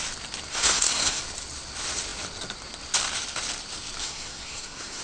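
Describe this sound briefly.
Leafy hazel branches rustling and crackling as they are pulled and handled.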